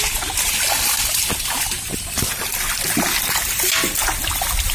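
Pond water splashing and trickling as a drag net full of fish is hauled through the shallows, with one louder splash about three and a half seconds in.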